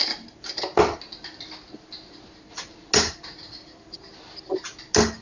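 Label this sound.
darts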